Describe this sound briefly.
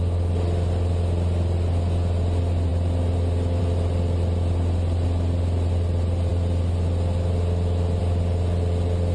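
Single-engine floatplane's piston engine and propeller droning steadily at climb power just after takeoff, heard from inside the cockpit: a loud, even, low hum with no change in pitch.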